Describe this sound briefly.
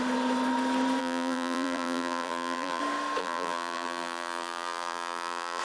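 Car running on the road.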